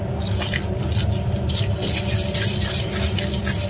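Gloved hands working spiced minced veal into kefta balls: soft, irregular squishing of the meat and rustling of the disposable gloves, faint over a low steady hum.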